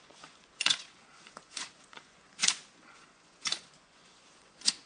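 Small dead twigs cracking as they are snapped off a dry dead branch to clean it up: about six sharp cracks, roughly one a second.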